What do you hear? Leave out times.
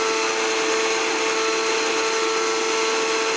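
Electric kitchen mixer grinder running at full speed.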